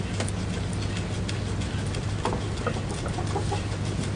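Guinea pig chewing corn leaves: a run of small, irregular crisp crunching clicks over a steady low hum.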